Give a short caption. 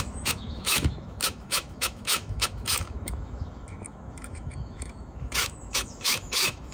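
DeWalt DCF887 cordless impact driver driving screws through a metal light bracket, in two runs of short, sharp bursts.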